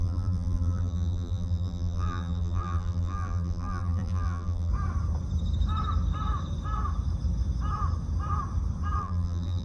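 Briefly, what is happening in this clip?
Outdoor ambience: insects trilling steadily, high and pulsing, over a low rumble.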